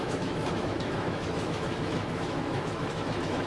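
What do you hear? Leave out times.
Belt-driven 1925 American 18-inch engine lathe running under line-shaft power: a steady, loud mechanical clatter of gears and flat belts with frequent clicks.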